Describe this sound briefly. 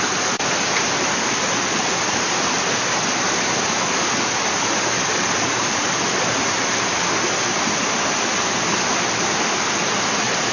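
Steady rushing outdoor hiss with a constant high-pitched insect drone over it.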